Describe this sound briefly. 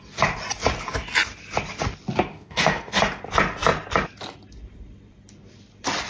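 Home kitchen cooking sounds in quick succession: utensils knocking and clinking against pots, bowls and jugs, and a steady stretch of water being poured into a pot of simmering seasoned greens.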